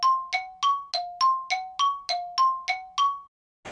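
A rapid run of bright chime-like dings, about three and a half a second, alternating between a lower and a higher note. It cuts off abruptly about three and a half seconds in.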